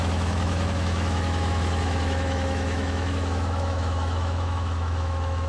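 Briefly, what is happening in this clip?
Farmall Cub tractor's four-cylinder flathead engine running at a steady speed while pulling cultivator plows through a corn row.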